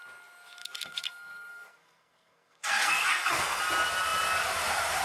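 2015 Victory Magnum's V-twin engine started about three seconds in and settling into a steady idle. Before it, a few clicks and a short, steady, high whine.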